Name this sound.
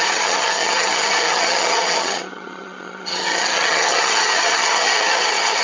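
wood lathe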